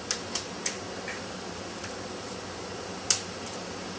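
Sharp, wet clicks and smacks of hands squeezing and shaping minced ladyfish meat into patties in a glass bowl. There are about six: several in the first second, and the loudest a little past three seconds. A steady low hum runs underneath.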